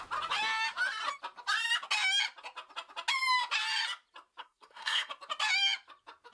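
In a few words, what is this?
chicken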